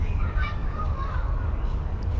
Bruno-Apitz-Straße, Berlin Buch, Deutschland - residential area, Sunday evening ambience
Berlin Buch, residential area (Plattenbau), inner yard, domestic sounds, some magpies, dogs, kids playing, Sunday early evening ambience in late Summer
(Sony PCM D50, Primo EM272)